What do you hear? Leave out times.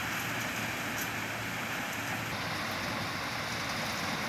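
Steady rushing of crushed stone pouring from a loading silo into a railway hopper wagon, over the low running of a V10B diesel shunting locomotive's engine.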